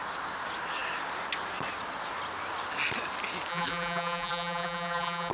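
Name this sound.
football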